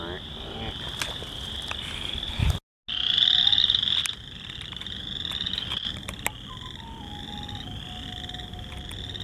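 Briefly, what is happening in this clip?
A dense chorus of western chorus frogs calling from a vernal pool: many overlapping, rapidly repeated rising trills.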